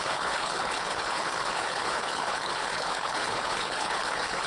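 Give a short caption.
Studio audience applauding, a long, steady round of clapping.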